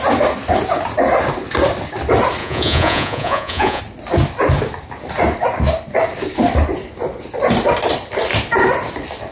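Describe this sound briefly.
A litter of American Staffordshire Terrier puppies nursing and jostling for their mother's teats, giving many short, faint squeaks and whimpers.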